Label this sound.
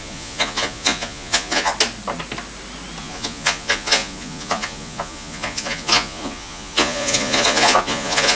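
printer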